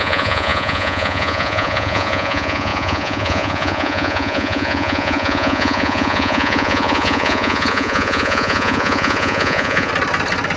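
Farm tractor's diesel engine running steadily, with a fast, even beat, as the tractor works through wet mud on iron cage wheels.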